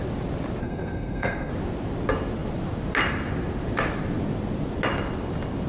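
Axe knocking on a tree trunk: five sharp knocks about a second apart, starting after about a second and a half, each with a short ringing tail. The knocking is meant to make a treed marten shift so the hunters can spot it.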